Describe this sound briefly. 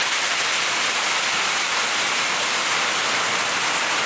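Heavy thunderstorm rain pouring down in a steady hiss onto the corrugated metal awnings overhead, with runoff streaming off their edges.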